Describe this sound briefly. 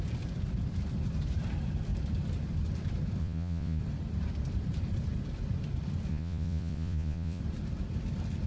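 Deep, steady rumble of an Airbus A380's engines and wheels during the takeoff roll, heard from inside the passenger cabin. It grows slightly louder as the aircraft accelerates, with a few small clicks.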